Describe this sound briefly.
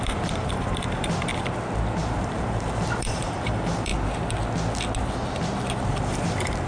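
Light clicks and taps of small screws and the metal bracket being handled as Phillips screws are set back into a power window motor on its regulator.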